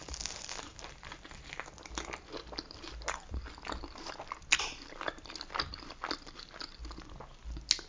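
A person biting into and chewing a beef-dripping Yorkshire pudding filled with sweetcorn mash, sausage and gravy: soft crunches and wet mouth clicks, with two sharper crunches at about four and a half and seven and a half seconds in.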